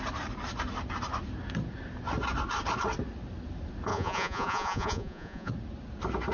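Paintbrush bristles brushing water across a stretched canvas: faint scratchy strokes in about four short bursts.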